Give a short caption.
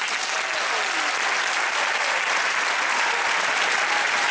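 Audience applauding.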